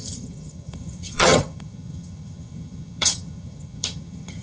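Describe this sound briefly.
Large kitchen knife chopping vegetables on a wooden cutting board.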